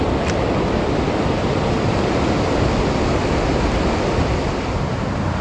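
Steady rush of water from a river rapid.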